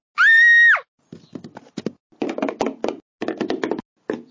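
A short, loud, high-pitched squeal that drops in pitch at the end: a voiced imitation of an angry horse. Then quick, uneven clopping knocks imitating a horse's galloping hooves.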